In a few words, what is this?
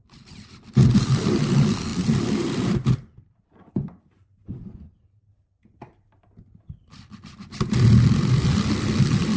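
electric drill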